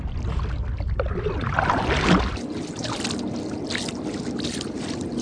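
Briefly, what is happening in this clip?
Double-bladed kayak paddle stroking.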